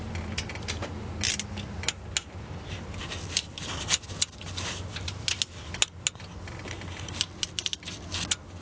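A torque wrench and socket extension clicking and clinking against metal in irregular sharp ticks as the camshaft retainer plate bolts on a 5.3 L LS engine are tightened to 18 lb-ft, over a steady low hum.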